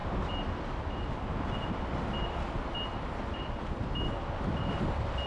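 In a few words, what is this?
reversing alarm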